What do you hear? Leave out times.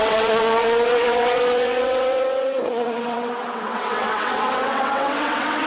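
Sports prototype race car's engine at high revs under full throttle, loud, its pitch climbing slowly.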